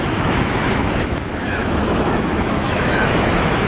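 Steady heavy roar of Niagara Falls' falling water and spray, with wind buffeting the camera microphone: a deep, even rumble that does not let up.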